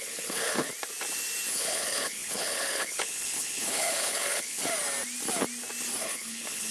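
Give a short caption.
Electric angle grinder grinding steel bar, with a steady hiss of disc on metal.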